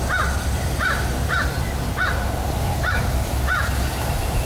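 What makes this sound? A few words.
bird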